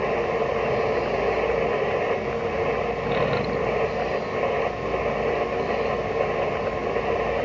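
Steady hiss of band noise from a Yaesu FT-991A transceiver's receiver, tuned to 14.074 MHz upper sideband, the 20-metre FT8 frequency.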